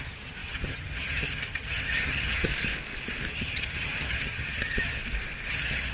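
Skis sliding and turning on snow, a steady hiss, with wind rumbling on the camera's microphone and a low thump about five seconds in.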